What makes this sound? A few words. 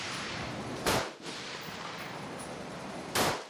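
rifle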